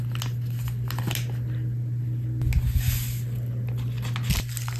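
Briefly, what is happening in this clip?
Small foil candy-kit packets being torn open and crinkled by hand, in irregular bursts of tearing and rustling, over a steady low hum.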